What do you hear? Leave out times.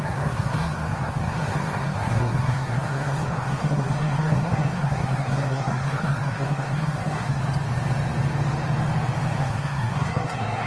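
Heavy diesel earthmoving machines running steadily: a crawler dozer and Caterpillar 657 scrapers working under load, a constant low engine drone with faint wavering whines above it.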